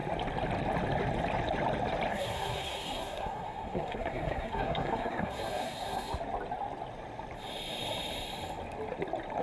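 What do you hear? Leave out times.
Scuba diver breathing underwater through a regulator.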